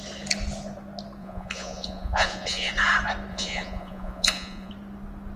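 A man whispering close to the microphone in short breathy phrases, over a steady low hum.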